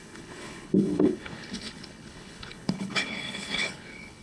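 Two sharp knocks, then a metal spatula scraping across the top of a metal measuring cup to level off granulated sugar, and two more knocks near the end.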